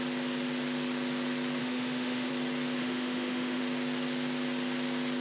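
A steady background hum made of several constant low tones, over a faint even hiss.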